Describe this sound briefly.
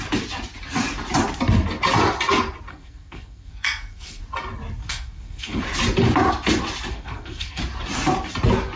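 A wobble board rocking and knocking against the floor as a dog shifts its weight on it, in two spells of irregular knocks and scrapes.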